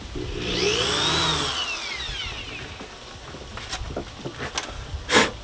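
Cordless drill boring a screw hole through the hatch flange into the boat deck, its motor speeding up and then winding back down. Scattered clicks follow, then two sharp knocks near the end.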